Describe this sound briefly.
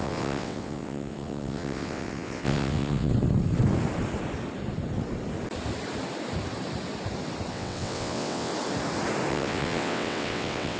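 Ocean surf breaking and washing up a sandy beach, with wind blowing across the microphone.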